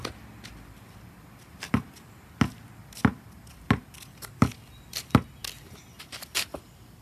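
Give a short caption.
Basketball bouncing on an asphalt driveway: a few spaced bounces.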